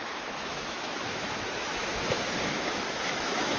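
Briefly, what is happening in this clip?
Small sea waves washing onto a pebble beach and splashing over rocks.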